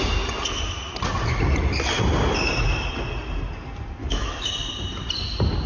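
Badminton doubles rally on a wooden indoor court: players' shoes squeak repeatedly on the floor, with sharp racket strikes on the shuttlecock and thudding footsteps.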